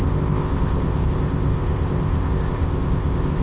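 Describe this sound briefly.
Steady driving noise of a BMW 220d xDrive F44 Gran Coupé on the road, a constant rumble heavy in the low end.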